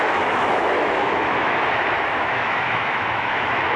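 Boeing 767-300 jet engines roaring steadily as the airliner rolls out along the runway after touchdown, easing slightly after about a second.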